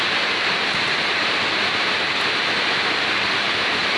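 Steady, even background hiss with no other distinct sound.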